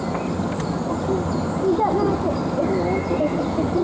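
Indistinct voices of people talking, over a faint, steady low rumble.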